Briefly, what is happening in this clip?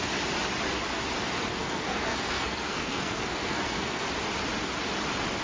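Fast white water of a mountain stream pouring over rocks at the base of a waterfall: a loud, steady rushing.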